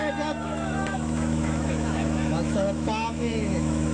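Engine of a tube-frame 4x4 off-road competition buggy idling steadily, with a man's voice talking over it.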